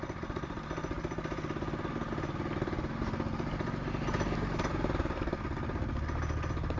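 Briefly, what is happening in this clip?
Trailmaster MB200 minibike's small single-cylinder engine running steadily as the bike is ridden along a trail.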